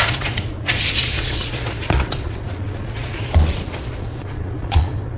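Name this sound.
packaging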